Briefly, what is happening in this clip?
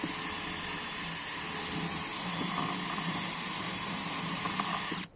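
DeWalt DCD777 20V brushless cordless drill running steadily in low-speed gear (setting 1), driving a rotary rasp bit that grinds into a hand-held piece of wood.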